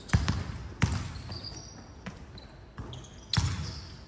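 Basketballs bouncing on a hardwood court: a handful of separate sharp bounces at uneven intervals, echoing in a large hall, with short high squeaks of sneakers on the floor between them.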